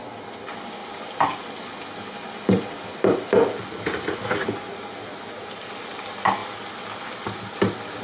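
Hot oil sizzling steadily in a frying pan as balls of mashed potato and salted fish (makayabu) deep-fry, with a few sharp taps on top, the loudest pair a little over three seconds in.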